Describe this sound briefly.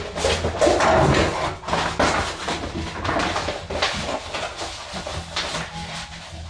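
Roll of self-adhesive contact paper being unrolled, handled and rubbed flat on a kitchen countertop.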